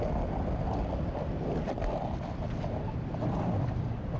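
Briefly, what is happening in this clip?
Heavy steady rumble with scattered sharp clacks from moving along a city sidewalk with the camera, street traffic behind it.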